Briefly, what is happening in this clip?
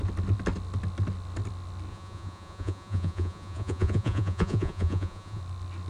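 Computer keyboard typing.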